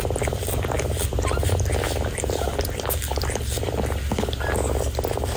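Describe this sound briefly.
Cat purring steadily at close range, a continuous low pulsing rumble.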